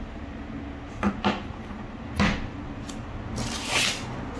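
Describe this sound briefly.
A Huawei MediaPad T5 tablet being handled on a wooden table: a series of light clicks and knocks as it is turned over and set down.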